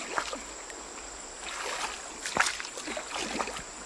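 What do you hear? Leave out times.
Hands splashing and sloshing in shallow stream water while moving stones, in irregular bursts, over the steady rush of the flowing stream.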